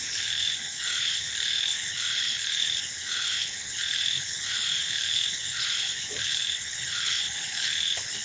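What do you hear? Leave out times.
A night chorus of frogs calling steadily in evenly repeating pulses.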